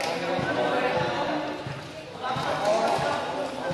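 Men's voices talking and calling, with a few dull thuds of a volleyball.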